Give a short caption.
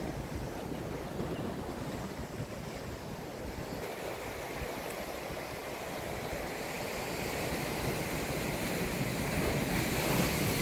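Ocean surf washing in over a rocky shoreline, with wind buffeting the microphone.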